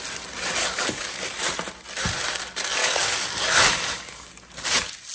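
Tissue paper rustling and crinkling as hands press a tissue-wrapped bundle down into a box lined with tissue paper, loudest about three and a half seconds in, with a soft knock about two seconds in.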